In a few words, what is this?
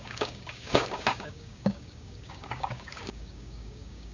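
water splashing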